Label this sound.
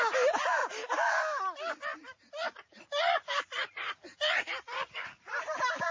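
dog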